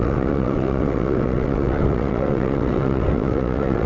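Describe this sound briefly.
R179 subway car running through a tunnel, heard from inside the car.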